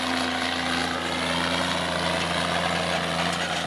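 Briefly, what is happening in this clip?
Massey Ferguson 5200's 855 cubic inch Cummins diesel running steadily under load as the tractor pulls a no-till grain drill.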